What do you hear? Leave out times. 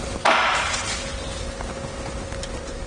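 Ratchet and socket straining on a rusted, seized plug in a Toyota automatic transmission pan: a metallic click, a sharp knock.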